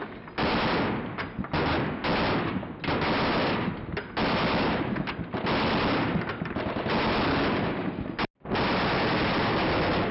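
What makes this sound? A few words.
machine gun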